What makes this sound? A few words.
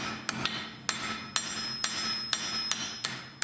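hammer and anvil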